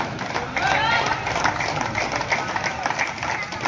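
Shouting voices, loudest about a second in, over quick scuffing footsteps on the dirt court during a kabaddi raid.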